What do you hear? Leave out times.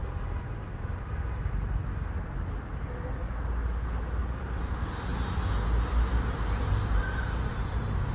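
City street ambience.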